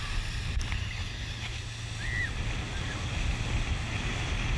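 Motorboat running at speed, wind buffeting the microphone over the rush of its wake. A single sharp knock comes a little under a second in.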